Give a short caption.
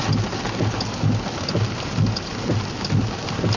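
Heavy rain beating on a vehicle's windshield and roof.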